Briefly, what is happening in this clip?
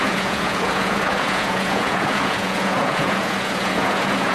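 Long wooden spoon stirring a thick, freshly mixed lye-and-oil soap batter in a plastic bucket: a steady wet swishing, over a constant low hum.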